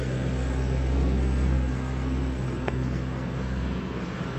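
A Kiwi battery-powered handheld sewing machine running steadily, its small motor humming as the needle works through a paper napkin. The machine is failing to form stitches.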